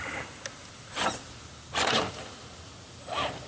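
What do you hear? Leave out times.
A Vaterra Ascender RC rock crawler's electric motor and drivetrain whirring in five short bursts of throttle.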